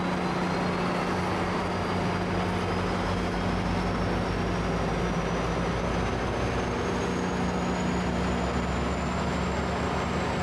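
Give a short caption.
MARC commuter train of bilevel coaches rolling past on the tracks: a steady loud low drone with continuous wheel-on-rail noise.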